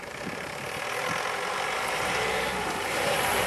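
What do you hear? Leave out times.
Ford Endeavour's diesel engine running at low speed as the SUV crawls through deep dirt ruts, growing steadily louder as it draws near.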